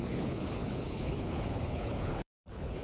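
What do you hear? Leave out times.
Surf breaking and washing up a sandy beach, with wind buffeting the microphone.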